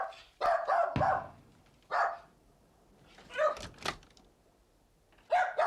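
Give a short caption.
Small dog barking in quick, excited runs of short barks, with a few loud, dull bangs sounding among them.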